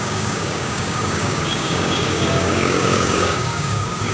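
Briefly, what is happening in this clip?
Steady background din of a busy market with what sounds like street traffic.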